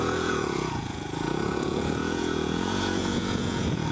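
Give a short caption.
Honda CRF100F dirt bike's small four-stroke single-cylinder engine running under throttle, revving up and easing off again and again as the bike rides over rough ground.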